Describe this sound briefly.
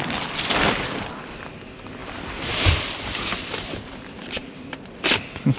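Rubbish being rummaged through by hand in a bin: rustling of bags and clothing in several swells.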